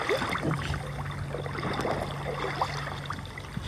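Lake water lapping and splashing in small, irregular strokes around a kayak as it is paddled, with a faint steady low hum through the middle.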